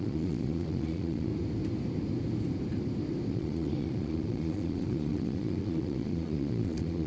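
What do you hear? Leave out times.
Steady low cabin noise of an Airbus A320neo in flight, the rumble of its engines and the airflow heard from a window seat over the wing, even and unchanging throughout.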